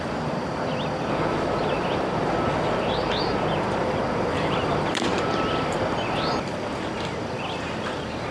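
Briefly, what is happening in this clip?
Baseballs popping sharply into a catcher's mitt.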